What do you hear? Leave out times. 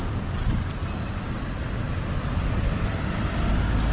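Street traffic: car engines running past.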